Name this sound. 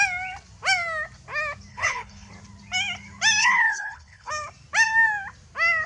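puppy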